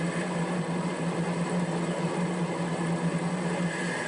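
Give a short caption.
Metal lathe running steadily while a form tool cuts an A-type V-groove into a spinning pulley: a constant machine hum with the dense noise of the cut over it.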